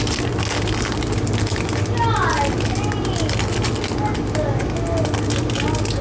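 A thin clear plastic sleeve crinkling in the hands around a packaged lash box, in short, irregular rustles.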